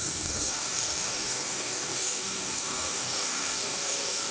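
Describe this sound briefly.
Carpathian SMSA 110 band sawmill running, its electric-motor, belt-driven bandsaw blade cutting along a squared timber beam: a steady mechanical whirr with a hiss. The sound shifts abruptly several times.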